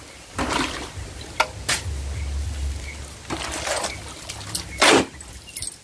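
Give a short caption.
Steel shovel scraping into a pile of sand and tipping loads into a bucket: a run of separate scrapes and pours.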